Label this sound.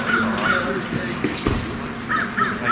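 bird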